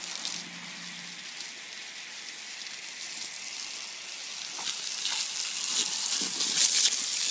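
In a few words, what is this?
water hose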